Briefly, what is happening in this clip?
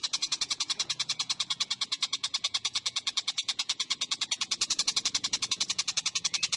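Caged dollarbird (tengkek buto) calling in a long, rapid, unbroken chatter of closely spaced harsh notes.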